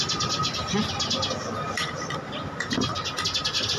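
Handling noise of rubber welding cables and a cardboard box, with a few short knocks about a second apart, while an animal calls in the background.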